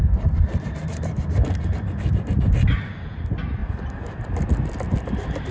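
Serrated knife sawing through a cardboard box in quick back-and-forth strokes, cutting the box open. The strokes pause briefly about halfway through, over a steady low rumble.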